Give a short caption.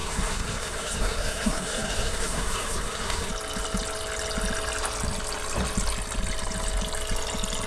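Small electric pump of a sink-shaped cat drinking fountain running with a steady hum, while a thin stream of water from its tap splashes into the basin.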